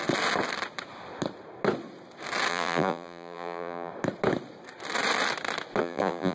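Consumer firework cakes firing: about a dozen sharp bangs from aerial bursts, spread unevenly, with hissing rushes between them.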